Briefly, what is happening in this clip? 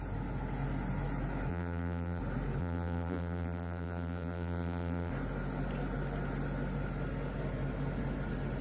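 A steady mechanical hum under a constant hiss.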